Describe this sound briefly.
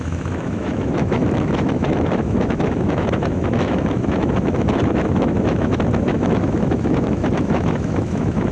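Wind buffeting the microphone of a camera mounted on a moving motorcycle, a dense rushing roar over the bike's running noise.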